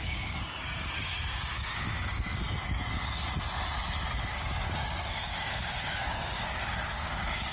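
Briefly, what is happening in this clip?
Embraer Phenom 300 business jet taxiing down the runway. Its twin turbofan engines give a steady whine, with high tones that drift slowly in pitch.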